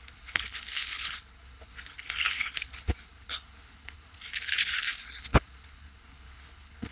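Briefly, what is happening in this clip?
A knife cutting and peeling vegetables by hand, potato and onion, over a cup: a few sharp clicks.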